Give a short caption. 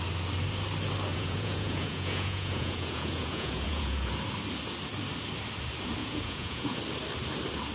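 150-bar high-pressure washer spraying a jet of water onto a foam-covered scooter: a steady hiss of spray over a low, steady hum of the washer running.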